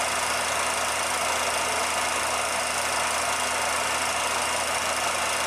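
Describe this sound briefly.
A 16mm film projector running steadily: an unchanging mechanical hum and hiss with a few held tones, and no sound from the train itself, since the film is silent.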